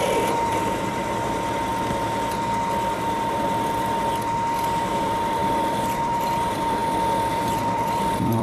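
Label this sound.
milling machine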